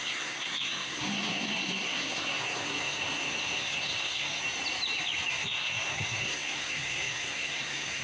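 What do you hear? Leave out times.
Forest ambience: insects droning steadily.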